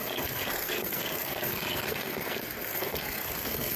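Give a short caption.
Bicycle being ridden.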